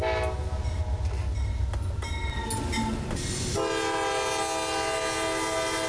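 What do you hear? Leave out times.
A diesel freight locomotive's air horn blowing at a grade crossing in several blasts.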